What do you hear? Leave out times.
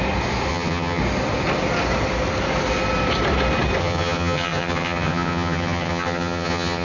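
Construction-site machinery.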